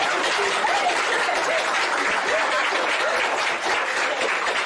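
A group of people clapping steadily after a toast, with a few voices cheering and calling out over the clapping.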